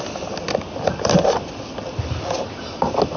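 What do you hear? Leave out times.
Scattered sharp clicks and light knocks from a servo tester and hobby RC servo being switched on.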